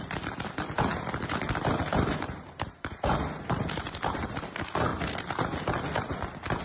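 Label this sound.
firecrackers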